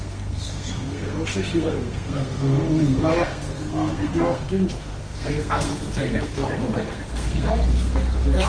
Hagenezen (inhabitants of The Hague) discussing stuff in at ice-cream parlor Florencia.
Recorded as part of The Hague Sound City for State-X/Newforms 2010.